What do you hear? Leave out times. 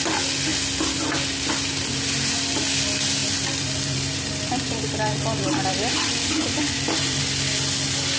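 Chopped onions and tomatoes sizzling in oil in a pan as a steel spoon stirs them, with the spoon clicking and scraping against the pan at irregular moments. A steady low hum runs underneath.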